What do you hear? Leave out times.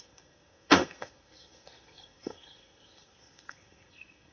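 Small birds chirping and twittering in the background.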